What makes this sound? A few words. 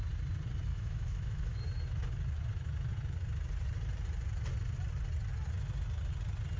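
motorcycle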